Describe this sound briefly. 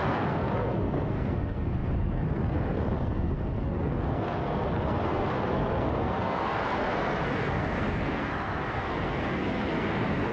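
Loud rush of wind over a helmet camera's microphone in wingsuit flight.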